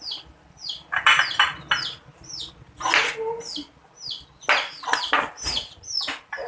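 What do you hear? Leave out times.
Chickens calling in repeated short, high, falling chirps, over scattered knocks of a kitchen knife cutting tomato on a plastic cutting board.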